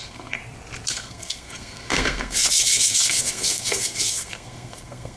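Handling noises close to the microphone, likely food packaging being handled: a small click, then a sharp knock a little under halfway through, followed by about a second of scratchy rubbing and rustling, and a few faint ticks.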